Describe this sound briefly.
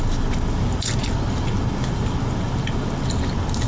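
A person chewing a mouthful of Big Mac.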